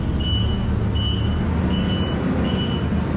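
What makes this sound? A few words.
vehicle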